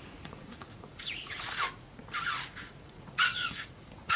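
Sucking hard through a drinking straw from a plastic cup: four short slurps about a second apart, each a hissy rush of air and liquid with a squeaky whistling tone.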